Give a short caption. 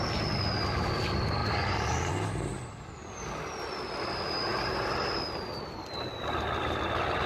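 Turbocharger whistle on a Ford 7.3 IDI V8 diesel under acceleration, over the engine running.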